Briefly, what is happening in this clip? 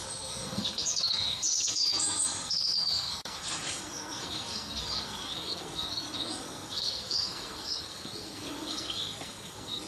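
Small birds chirping and singing.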